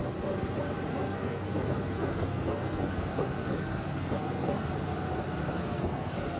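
Caterpillar D11 bulldozer running steadily as it travels, its diesel engine and steel tracks making a continuous clattering rumble.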